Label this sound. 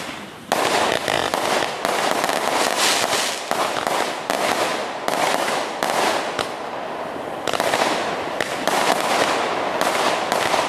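firework cake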